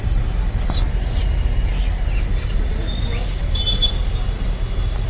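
Outdoor background: a steady low rumble with scattered short, high-pitched chirps and whistles.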